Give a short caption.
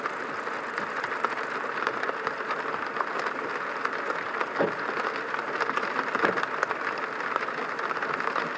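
A car driving in the rain: steady road and engine noise mixed with rain spattering on the car.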